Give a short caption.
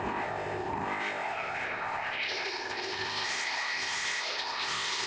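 80cc two-stroke bicycle engine running loud, idling steadily.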